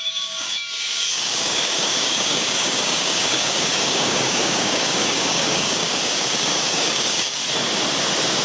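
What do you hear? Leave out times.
Steam locomotive venting steam.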